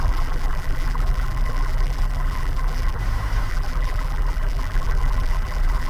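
Kubota MZ755 tractor's diesel engine running steadily under way, heard from inside the cab, a low rumble with a thin steady whine above it.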